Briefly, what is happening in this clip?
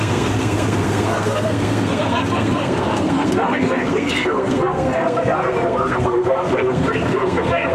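Several sport modified dirt-track race cars running on the track, their engines loud and steady, with revs rising and falling as they circle.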